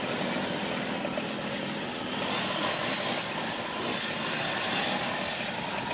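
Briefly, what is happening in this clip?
Small two-stroke moped engine running steadily.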